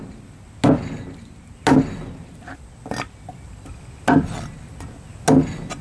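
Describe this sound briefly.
Meat cleaver chopping pork ribs on a thick wooden chopping block.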